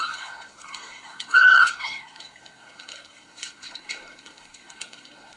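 Four-week-old German Shorthaired Pointer puppy whining in a quick series of short high calls, the loudest about a second in. After that come faint clicks of kibble being eaten from a steel bowl.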